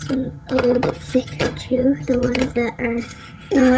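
A child's voice speaking or humming softly in short phrases, with a light tap about one and a half seconds in.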